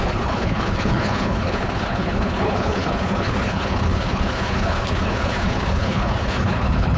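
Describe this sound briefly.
A Ganz articulated tram hauling a coupled Combino NF12B tram, rolling slowly on rails.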